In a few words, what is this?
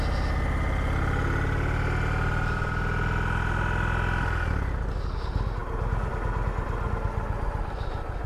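motorcycle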